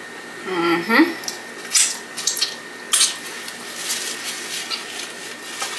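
A paper napkin crinkling and rustling while hands and mouth are wiped, giving a few sharp crackles between about one and a half and three seconds in. Just before that comes a short hummed 'mm' from the eater.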